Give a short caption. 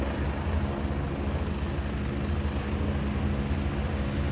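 Light aircraft engine noise at an airfield: a Cessna 172 coming in to land at low power.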